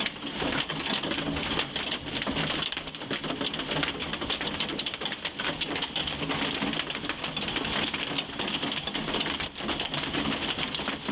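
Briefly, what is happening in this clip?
Heavy downpour: a steady, dense patter of rain on hard ground and runoff water, full of tiny sharp ticks as drops strike.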